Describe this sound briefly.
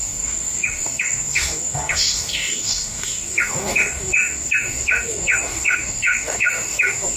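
Coppersmith barbet calling.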